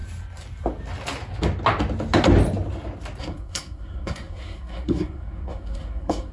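Scattered clicks and knocks of a plastic socket tray loaded with metal sockets being set down and a socket rail being handled. The loudest knock comes a little under two and a half seconds in.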